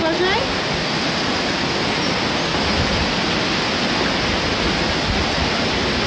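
Steady rushing of a mountain waterfall's falling water, an even hiss with no rhythm, with a voice briefly at the start.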